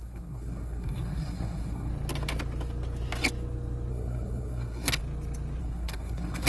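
Mitsubishi Lancer's 4G92 1.6-litre four-cylinder engine idling, a steady low hum heard from inside the cabin. A few short sharp clicks and rattles come over it.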